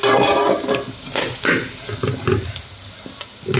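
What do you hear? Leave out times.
A steel spatula scraping and scooping cooked mutton liver out of a steel pot, giving a series of irregular metal scrapes and clinks.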